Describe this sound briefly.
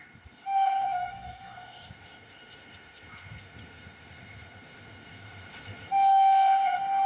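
Horn of an approaching Indian Railways WCAM2 electric locomotive.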